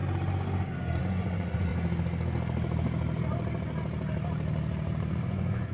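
Diesel engine of a John Deere tractor running under load as it pulls a trailer heaped with soil: a steady low engine note that rises about half a second in and drops back near the end.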